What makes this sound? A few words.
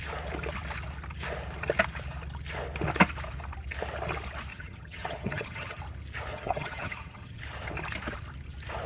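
water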